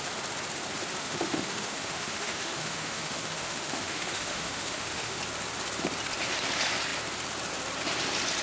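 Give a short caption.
Modular plastic belt conveyor with a roller sorting section running steadily.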